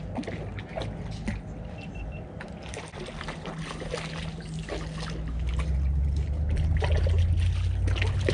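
A hooked trout splashing at the water's surface as it is reeled in close to the bank, with small water splashes. A low rumble grows louder from about halfway through.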